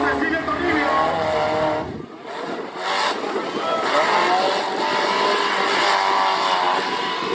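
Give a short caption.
Engines of off-road 4x4 competition vehicles revving hard in deep mud, the pitch climbing and falling again and again.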